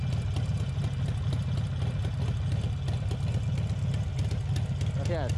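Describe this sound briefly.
Harley-Davidson Sportster 1200 Roadster's air-cooled V-twin coming off the throttle.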